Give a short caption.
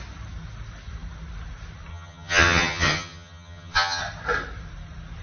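Pot of soup at a rolling boil, bubbling.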